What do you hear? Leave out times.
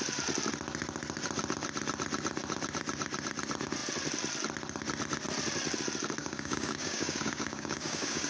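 Microcosm H73 vertical hit-and-miss model engine running steadily with a rapid, even beat, firing on cycle after cycle instead of coasting through misses: its governor still needs adjusting.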